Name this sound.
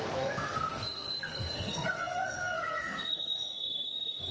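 sneaker squeaks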